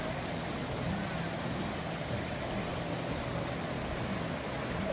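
Steady rush of a small mountain river pouring over rocks into a pool.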